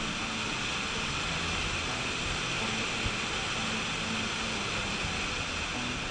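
Waterfall on Glen Creek plunging into a rock pool, heard from close behind the falling water: a steady, loud rushing roar.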